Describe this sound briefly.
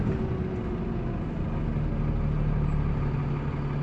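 A Transbus Trident 2 double-decker bus's engine and drivetrain heard from inside the upper deck.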